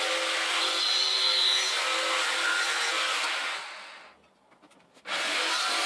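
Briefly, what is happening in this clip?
Makita jigsaw cutting out a hole in a thin metal panel, running steadily.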